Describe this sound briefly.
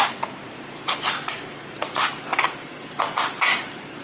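A kitchen knife slicing fresh abalone, tapping sharply and quickly on a cutting board.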